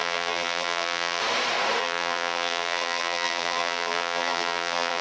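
A pack of outlaw dirt karts racing, their engines merging into one loud, steady drone.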